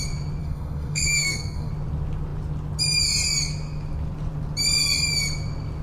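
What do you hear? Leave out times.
Tawny owl calling over and over.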